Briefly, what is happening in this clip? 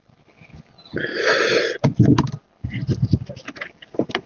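Trading cards and their packaging handled on a tabletop.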